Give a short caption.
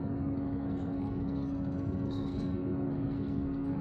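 Ro-ro ferry's diesel engines running with a steady low hum and rumble as the ship pulls away from its berth.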